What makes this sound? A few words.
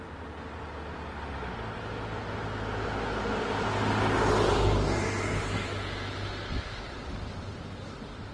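car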